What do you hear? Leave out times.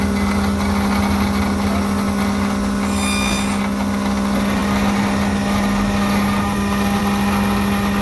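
Techno HDS CNC router's spindle milling aluminum plate: a steady, pitched machine hum with several high tones and the hiss of the cutter chipping through the metal.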